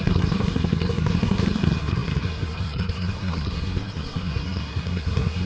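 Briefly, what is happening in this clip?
Motorcycle engine running at low speed, picked up by an intercom microphone inside the rider's crash helmet.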